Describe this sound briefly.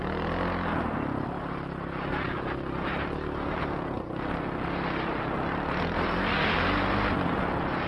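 Kawasaki KLX300R dirt bike's single-cylinder four-stroke engine running under load while riding a dirt trail, the revs rising and falling as the throttle is worked, with wind noise on the microphone.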